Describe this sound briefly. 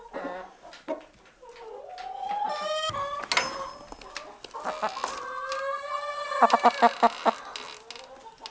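Chickens in a coop clucking and calling, with drawn-out calls that bend in pitch.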